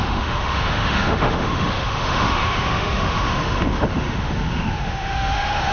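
Sur-Ron X electric dirt bike's motor whining as it is ridden on a wheelie, over heavy wind rumble on the microphone. The whine's pitch holds steady, then slides down over the last couple of seconds as the bike slows.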